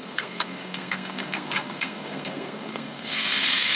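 A slotted steel spoon clicking and scraping against a kadhai while stirring dry spiced potatoes, then about three seconds in a sudden loud hiss as water is poured into the hot pan.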